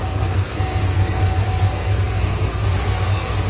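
Steady drone of heavy highway traffic, bus and truck engines running low, under an even hiss of heavy rain and tyre spray on the wet road; the hiss grows louder about two and a half seconds in.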